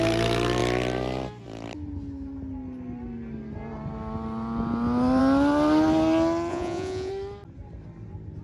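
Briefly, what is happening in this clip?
600cc racing sport bikes passing through a corner in succession.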